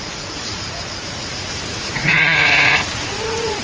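A sheep bleats once about two seconds in, a quavering call lasting under a second. It is followed by a shorter, softer call that rises and falls.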